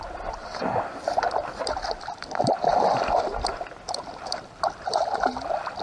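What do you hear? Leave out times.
A hooked whitefish splashing and thrashing at the surface beside a boat as it is played in and netted, with water slapping and sloshing.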